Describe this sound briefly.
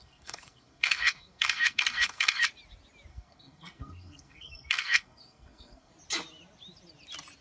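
Camera shutters clicking.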